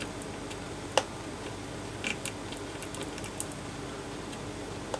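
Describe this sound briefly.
Soldering iron reflowing the pins of a RAM chip on a circuit board.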